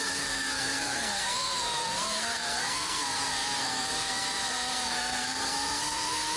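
FPV quadcopter's brushless motors whining loudly as it flies. The pitch dips and wavers with throttle changes a half to two and a half seconds in, then climbs slowly and holds steady.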